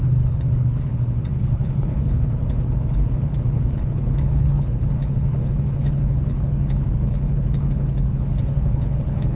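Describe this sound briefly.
Semi truck's diesel engine running steadily under way, heard from inside the cab, a constant low drone.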